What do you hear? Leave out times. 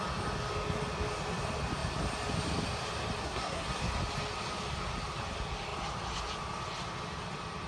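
Airbus A320neo's CFM LEAP-1A26 turbofan engines running as the airliner moves past on the runway: a steady jet roar with a hiss and a few steady whining tones.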